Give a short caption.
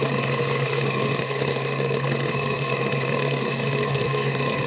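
Nitro glow engine of a 1/8-scale RC buggy idling steadily on its first fire-up, with a new carburettor still at its untouched factory settings.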